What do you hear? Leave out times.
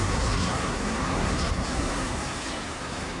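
A bird calling.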